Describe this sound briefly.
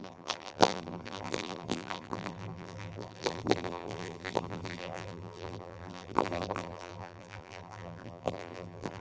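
Tennis ball struck by rackets during a doubles rally on a clay court.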